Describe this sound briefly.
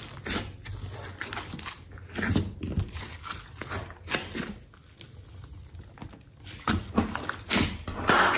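Glossy slime squeezed, kneaded and stretched by hand in a glass dish, giving many sharp, irregular clicks and pops as air pockets are squished.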